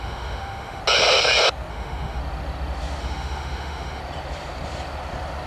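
GE ES44AC diesel locomotive's V12 engine rumbling low as a slow autorack freight train approaches. About a second in, a short loud burst of hiss starts and stops abruptly.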